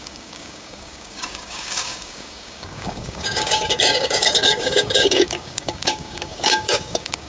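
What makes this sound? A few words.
campfire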